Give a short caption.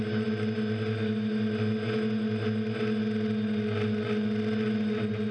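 Quadcopter's electric motors and propellers whining at a steady pitch, heard from the onboard camera, as the drone holds a near-constant throttle.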